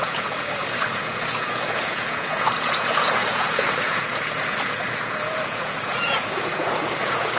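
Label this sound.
waves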